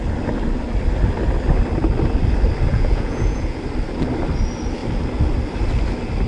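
Mountain bike rolling down a rough dirt trail: a steady rumble of tyres and wind on the ride camera's microphone, with the bike clattering over bumps and two brief high squeaks about three and four seconds in.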